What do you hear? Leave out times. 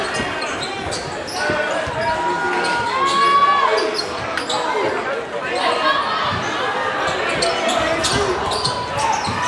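A basketball being dribbled on a hardwood gym floor, repeated bounces over the chatter of a crowd echoing in a large gym.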